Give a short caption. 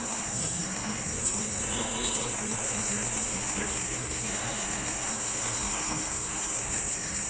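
Steady roadside traffic noise: an even rumble and hiss from vehicles on the highway, with a constant high hiss over it.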